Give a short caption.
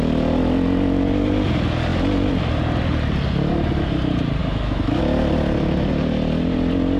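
Off-road dirt bike engine, loud and close, revving up and falling back again and again.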